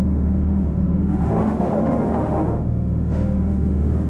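Motorcycle engine running steadily, a constant low rumble, with a louder rush of noise that swells and fades around the middle.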